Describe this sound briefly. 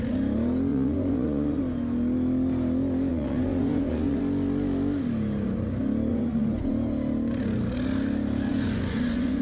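Kawasaki KFX 700 V-Force quad's V-twin engine, heard from the rider's seat, running hard over sand with the throttle opening and closing, its pitch wavering up and down.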